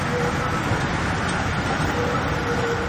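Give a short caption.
GTT 6000-series low-floor articulated tram rolling past at low speed over street traffic noise.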